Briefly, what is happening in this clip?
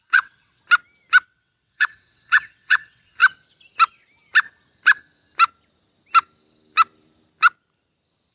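Junglefowl lure call.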